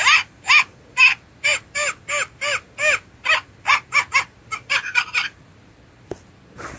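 Oriental kittens mewing: a quick run of short calls that rise and fall in pitch, about two or three a second, stopping about five and a half seconds in. A single soft click follows.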